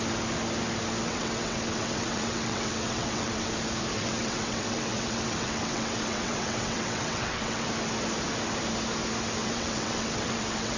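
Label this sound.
aircraft engine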